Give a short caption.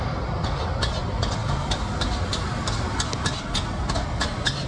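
Metal spatula clinking and scraping against a wok in quick, uneven strikes during a stir-fry, over a steady low rumble.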